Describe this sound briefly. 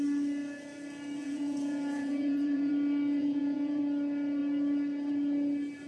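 Hydraulic power unit of a scrap-metal baler running: a steady whine on one constant pitch with overtones, its loudness rising and falling.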